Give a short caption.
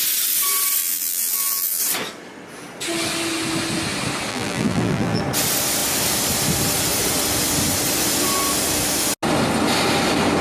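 Steady hiss of air from a commuter train at the platform, starting and stopping abruptly several times, with a few faint short beeps.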